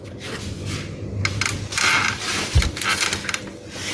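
Light, scattered clatters and scrapes as an aluminium baking tray is handled and slid into a stainless steel deck oven, with one dull low thump about two and a half seconds in.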